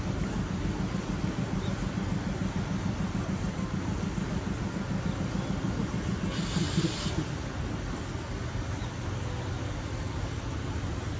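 Panama Canal electric towing locomotive ("mule") running on its track alongside the ship, a steady low rumble with fast pulsing. A short hiss comes about six and a half seconds in.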